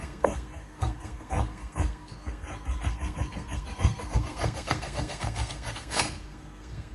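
Knife sawing through a whole melon on a wooden cutting board: a quick run of short strokes, about three to four a second, that stops about six seconds in as the melon falls into two halves.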